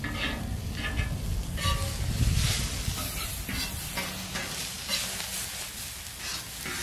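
Chopped onion, tomato and curry leaves sizzling in hot oil on a flat metal griddle, stirred and scraped with a metal spatula in repeated strokes as the masala is fried down to brown. The sizzling cuts off just before the end.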